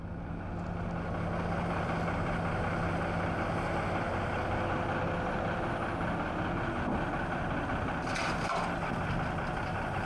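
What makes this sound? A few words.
excavator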